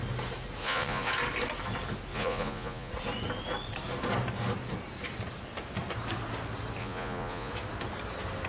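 Handling noise of an MPPT controller circuit board and its cables being fitted into a metal inverter chassis: scattered clicks, knocks and rubbing, the loudest about half a second in.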